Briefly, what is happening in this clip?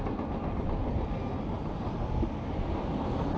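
Shantui crawler bulldozer working, its diesel engine running steadily and its steel tracks clattering as it pushes dirt and rock with the blade.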